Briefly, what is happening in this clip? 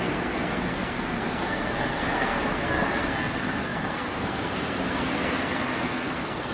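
Road traffic going by: several vehicles pass one after another, each swelling and fading.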